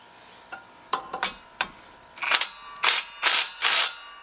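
A run of short, sharp mechanical bursts, about eight in four seconds, from a wrench backing out the engine mounting bolts on a riding mower.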